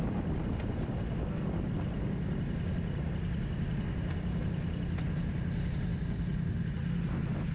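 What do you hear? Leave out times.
Motorcycle engine running at steady speed under a heavy rush of wind noise on the camera microphone while riding.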